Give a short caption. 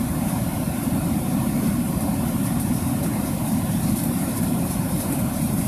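Steady, unbroken low rumble of background noise with a faint high hiss over it, and no distinct events.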